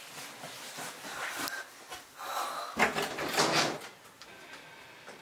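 Scraping and rustling with a few light knocks, loudest in a burst about three seconds in.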